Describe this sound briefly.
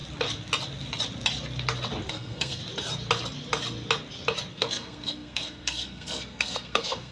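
Metal spatula scraping and clinking against a wok in quick, even strokes as chopped onion is stir-fried, with sizzling underneath.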